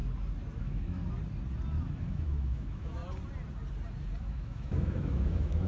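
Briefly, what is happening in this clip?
Car engines running at idle with a low rumble.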